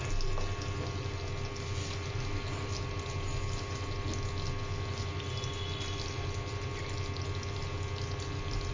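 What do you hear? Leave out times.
Thick jaggery syrup boiling and crackling in the pan, near the hard-ball stage, over a steady hum, with a few brief louder splashes or knocks.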